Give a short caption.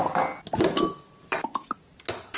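Tea being made: a quick run of sharp clinks and knocks of cups, spoon and kitchen things.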